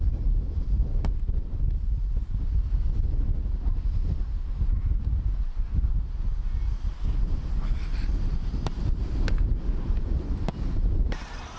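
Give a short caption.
Heavy wind buffeting on the microphone throughout. Through it come a few sharp, isolated thuds of footballs being kicked and caught.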